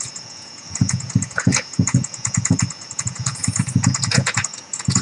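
Hand screwdriver backing out small screws from a handheld multimeter's circuit board: a run of small clicks, scrapes and creaks of the tool in the screw heads and against the plastic case, with a sharper click at the start and another near the end.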